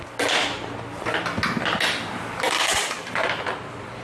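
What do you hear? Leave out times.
Plastic toy trucks being handled and knocked together on a tile floor: a handful of irregular clacks and short rattles.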